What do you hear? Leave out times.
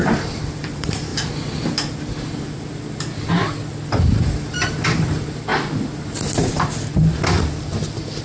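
Scattered light knocks and clicks of footsteps and handling noise in a small room, with a closet door and its contents being handled, over a low steady hum.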